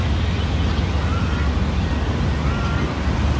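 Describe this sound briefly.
Steady low rumble of wind on the microphone, with a few faint short calls.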